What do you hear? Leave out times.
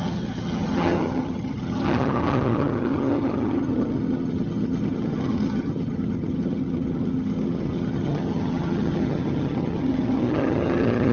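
Air-cooled inline-four engine of a classic racing superbike being revved hard, the pitch rising and falling with a run of sharp throttle blips.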